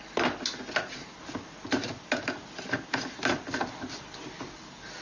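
Irregular plastic clicks and knocks as a personal blender's plastic cup is handled and its blade lid screwed on, the loudest knock about half a second in.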